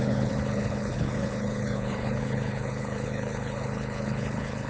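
BCS Ferrari walk-behind tractor's engine running steadily under load, driving a rotary tiller attachment through soil and grass.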